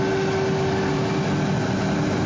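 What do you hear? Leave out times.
LPG-fired annealing furnace running, its burners and combustion air blower giving a loud, steady drone with a steady hum-like tone held throughout.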